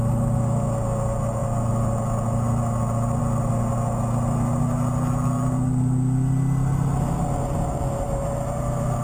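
Subaru WRX's turbocharged flat-four engine pulling hard under load on track, heard from inside the cabin. The engine note climbs slowly in pitch, breaks up past the middle, then climbs again from a slightly lower pitch near the end.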